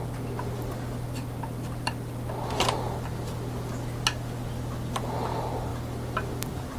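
Metal mixing stick stirring two-part epoxy in a small measuring cup, giving irregular light ticks and clicks as it knocks and scrapes the cup. A steady low hum runs underneath and cuts off near the end.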